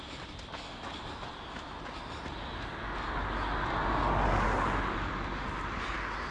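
A vehicle passing by, growing louder to a peak about three and a half to four and a half seconds in and then fading.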